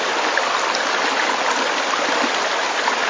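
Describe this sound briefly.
Shallow mountain stream running over rocks and boulders: a steady, even rush of splashing and rippling water.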